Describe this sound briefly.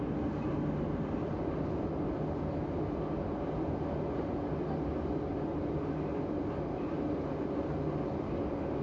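The traction motors of an 81-717.5A/714.5A metro train whine as it accelerates.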